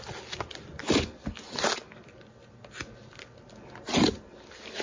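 Pink school-glue slime with polymer clay worked into it, squished and folded by hand: a few short, sticky squishes with quiet pauses between them.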